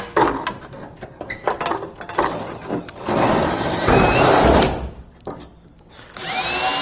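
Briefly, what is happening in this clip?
Hand tools prying and twisting leftover scraps of spot-welded sheet metal off a 1962 Chevrolet pickup's roof drip rail, making a scattered series of metal clicks, snaps and scrapes.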